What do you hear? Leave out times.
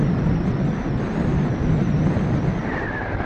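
Steady wind rushing over the microphone of a camera on a moving bicycle, mixed with road traffic noise from the lanes alongside.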